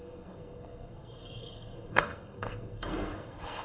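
Metal spoon clinking against a glass bowl and plastic tray while melted chocolate is spooned out: one sharp clink about halfway through, a couple of lighter knocks, then a short scrape near the end.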